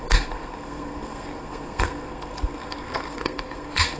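A few sharp plastic clicks and taps from a wireless-charging power bank being handled while its fold-out stand is pried open: one about a third of a second in, one at two seconds and one near the end, with fainter ticks between.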